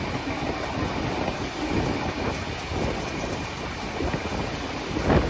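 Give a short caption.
Steam trains running side by side at speed: steady rumble and clatter of carriage wheels on the track.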